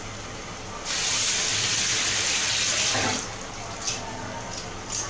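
Water running from a tap for about two seconds, starting about a second in, followed by a few faint clicks.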